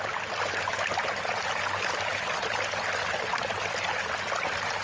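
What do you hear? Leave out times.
Steady sound of running water, like a babbling stream, made of many small splashes and trickles, thin with no low rumble.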